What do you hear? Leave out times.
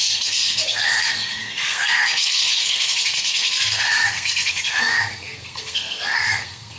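Birds calling.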